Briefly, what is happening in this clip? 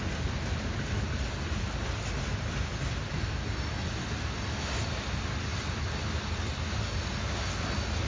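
Lumber-loaded centerbeam flatcars of a freight train rolling past: a steady, deep rumble of steel wheels on the rails.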